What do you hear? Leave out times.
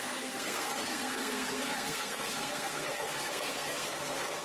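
Melted snow poured from a bucket into a toilet's open tank.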